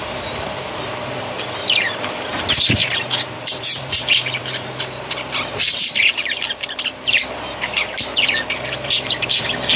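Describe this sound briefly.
Budgerigars chirping.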